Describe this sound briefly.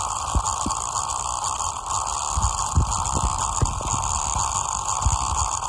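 Damaged loudspeaker driver with a torn cone, overdriven on purpose to blow it, putting out a steady hum-like noise broken by irregular low thumps.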